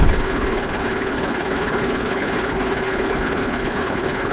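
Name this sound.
machine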